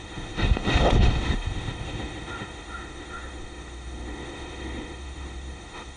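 Golf swing with a 5-iron from light rough. A short swish ends in one sharp click as the clubhead strikes the ball about half a second in. Around two seconds later a bird calls faintly three times.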